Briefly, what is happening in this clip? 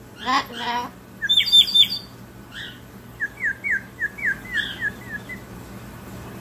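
Water-filled ceramic bird whistle blown in bursts of bubbling, warbling trills.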